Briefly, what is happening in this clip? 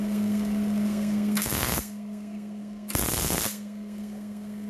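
MIG welder laying short stitch welds on thin sheet-metal body panel.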